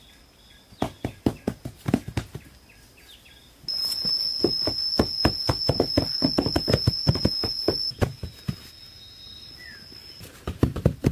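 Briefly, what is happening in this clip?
Grass sod being tamped down onto bare soil: runs of quick, dull thumps.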